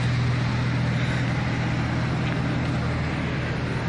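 Lamborghini Gallardo's V10 engine running at low revs as the car creeps along, a steady low drone with no revving.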